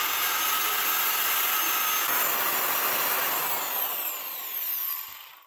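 Ryobi biscuit joiner motor running at full speed while cutting slots in the edge of a wooden panel, a steady whine. Near the end its pitch falls as the motor spins down, and it fades out.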